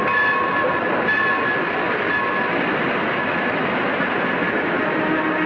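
Train running beside the listener: a steady rushing rumble with faint sustained high tones over it.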